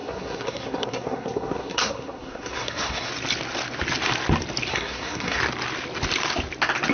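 Wet turnip and mustard greens being scooped by hand out of a plastic bowl of rinse water and dropped into a metal pot: irregular splashing and dripping water, with a few light knocks, the sharpest about four seconds in.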